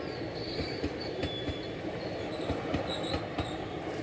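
An Indian Railways passenger train's coaches rolling past close by: a steady, dense rumble of wheels on rail with irregular clicks over the rail joints and short, high squeals from the wheels.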